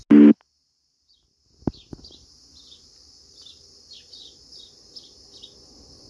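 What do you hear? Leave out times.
Birds chirping in short, repeated calls over a steady high-pitched buzz.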